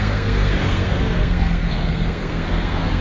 Hot weather, Starting from the alley toward the main road, Traffic noise